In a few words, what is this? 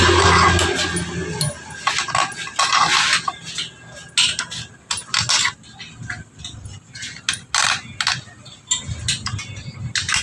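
hand tool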